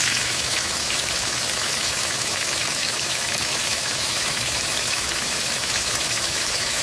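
Batter-coated shrimp frying in hot oil and butter in a pan: a steady sizzle with fine crackling.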